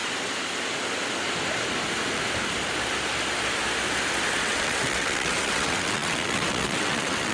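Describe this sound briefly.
Ocean surf: small waves breaking and washing up the beach in a continuous hiss and rush.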